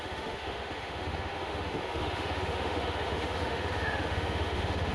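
Small gasoline engine of a farm runabout vehicle running steadily as it drives along, a low even engine note that grows a little louder toward the end.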